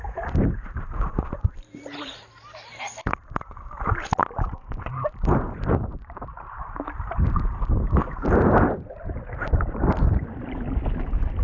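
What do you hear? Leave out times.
Swimming-pool water heard from underwater: muffled churning and gurgling that rises and falls unevenly, with rushes of bubbles from swimmers moving nearby.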